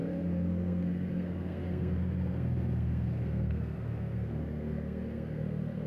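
A low, steady engine rumble whose pitch shifts slightly, with no sharp sounds.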